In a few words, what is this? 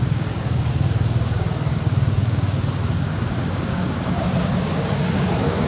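background noise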